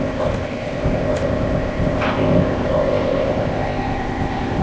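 A Stadler FLIRT 3 electric multiple unit standing at the platform, its onboard electrical equipment humming steadily with a clear tone that steps up in pitch about three and a half seconds in. A faint click comes near the middle.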